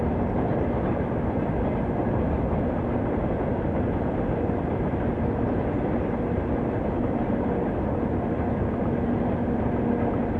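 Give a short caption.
Diesel train running with a steady engine drone and rumble.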